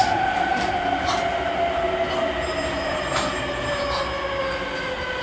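On-board running sound of a JR East E231 series 1000 electric train with renewed equipment: the traction motor whine slides steadily down in pitch as the train slows, over rolling rail noise with a few sharp wheel clicks.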